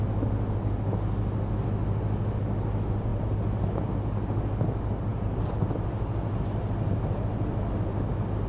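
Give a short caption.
A steady low hum under constant background noise.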